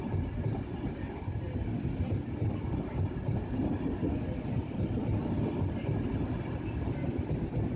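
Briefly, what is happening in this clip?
An Intercity 225 set's Mark 4 coaches roll past, their wheels clattering over the rail joints.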